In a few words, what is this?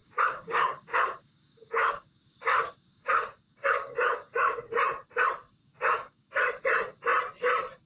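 dog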